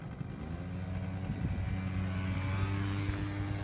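Small motor scooter's engine picking up about half a second in as the rider pulls away, its pitch rising slightly and then holding a steady note as the scooter rides off.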